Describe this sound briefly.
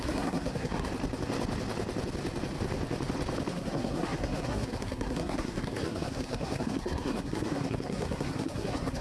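Helicopter hovering low overhead: a steady, rapid rotor beat over continuous engine noise.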